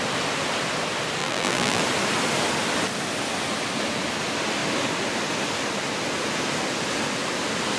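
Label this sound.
waterfall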